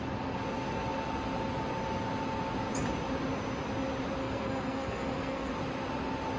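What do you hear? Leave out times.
Smart Machine Tool NL 4000L CNC turning center running, a steady mechanical hum with a high whine.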